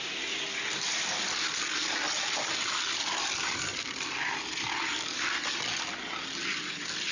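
Two Hot Wheels die-cast stock cars rolling down a plastic gravity race track: a steady rushing hiss of small plastic wheels on the track, with light clicks. It fades near the end.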